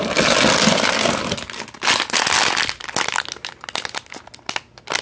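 Crinkling of a clear plastic LEGO parts bag as it is pulled from the box and handled, with small clicks of loose plastic pieces shifting inside it. The crinkling is heaviest at the start and again about two seconds in, then thins to scattered clicks.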